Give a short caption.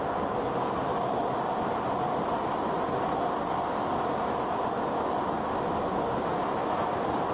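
Nanjing Metro airport express train running at speed, heard from inside the passenger car: a steady, even rumble of wheels on the rail and running noise that holds level throughout.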